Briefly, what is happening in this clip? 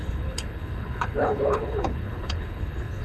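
Scattered light clicks of hand tools on metal fittings in a car's engine bay, during turbo removal, over a steady low hum.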